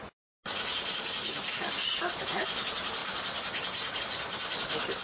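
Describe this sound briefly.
A household nail file rasping back and forth over the tip of a steel nail in quick, even strokes, sharpening its rough point into an awl tip.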